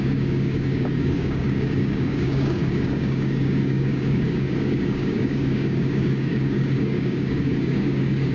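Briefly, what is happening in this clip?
Steady low cabin drone inside a Boeing 787-8 airliner taxiing, its GEnx-1B engines at low taxi power. There is an even low hum with a steady deeper tone under it, and no change in power.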